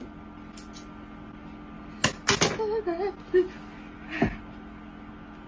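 Close-up handling noises from makeup items being picked up and used: a few sharp clicks and knocks, the loudest cluster about two seconds in and a heavier thump about four seconds in, over a steady background hum.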